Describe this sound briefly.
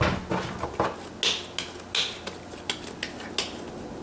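Hands kneading and shaping a ball of pizza dough on a work surface.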